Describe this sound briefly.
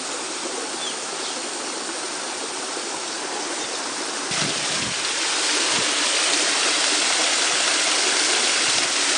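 Water of a small stream spilling over rocks in low cascades: a steady rushing splash.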